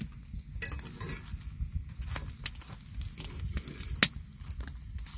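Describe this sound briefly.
Pancake batter sizzling as it fries in a hot pan, with sharp clicks and taps of a metal fork against the pan as the pancakes are turned.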